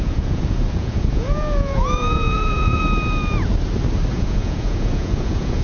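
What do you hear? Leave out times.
Rushing wind buffeting the action camera's microphone during a paraglider flight, a steady low rumbling noise.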